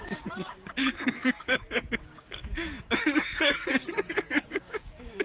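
Several people's voices talking and calling out over one another, with short knocks and scuffs among them.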